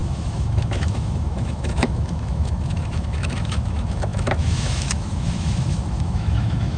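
Gloved hands handling a small glue bottle close to the microphone: scattered small clicks and rustles, with a brief hissing rustle about four and a half seconds in, over a steady low rumble.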